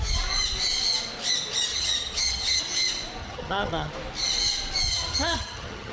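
Many high-pitched animal squawks and chirps repeating several times a second, with a couple of louder rising-and-falling calls about four and five and a half seconds in.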